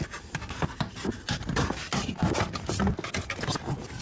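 Irregular clicks and light knocks of tools and parts being handled during reassembly work, about two a second, the sharpest about one and a half and two and a half seconds in.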